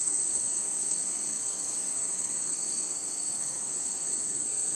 Peten, Guatemala - Rainforest by night